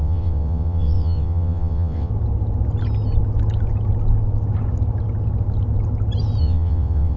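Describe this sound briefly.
Sea water sloshing and splashing over a steady low hum.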